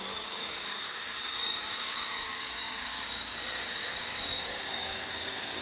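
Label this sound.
RC helicopter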